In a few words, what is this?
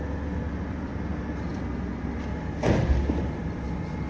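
garbage truck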